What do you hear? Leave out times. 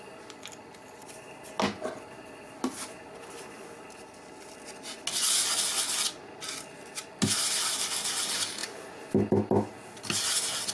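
Stiff stencil brush pouncing paint through a stencil onto a wooden sign.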